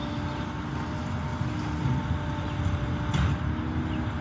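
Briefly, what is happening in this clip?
Rear-loader garbage truck running with a steady hum while bulky items are loaded into its rear hopper.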